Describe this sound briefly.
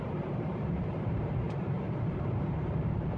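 Inside the cabin, a 2012 Honda Civic's 1.6 i-VTEC four-cylinder engine drones steadily under hard acceleration at high speed, with heavy road and wind noise.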